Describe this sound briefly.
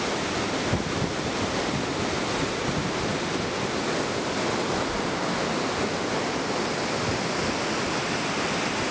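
Steady rush of a waterfall in flood, heavy with muddy water.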